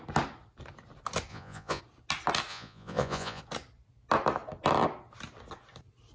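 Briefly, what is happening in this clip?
Makeup items being handled on a desk: a canvas cosmetics pouch rustling as hands rummage in it, and plastic compacts and a tube clicking and knocking as they are picked up and set down, in a quick irregular series. A faint steady low hum runs underneath.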